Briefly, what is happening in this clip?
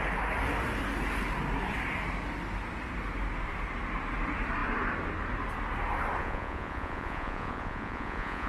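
Street traffic: a vehicle passes close.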